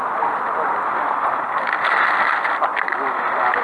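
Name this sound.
voices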